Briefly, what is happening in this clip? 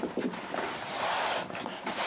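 Handling noise as an ironing board is turned over: its plastic wrapping rustles in a few noisy swells.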